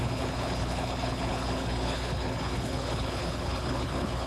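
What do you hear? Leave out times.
Case IH combine harvester's diesel engine running steadily at idle, with a steady high-pitched whine over the engine note.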